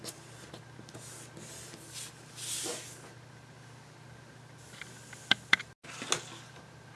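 Paper handling: a layered cardstock panel pressed together and moved aside, with soft rustles and a brief swish about two seconds in, then a few light clicks and taps near the end.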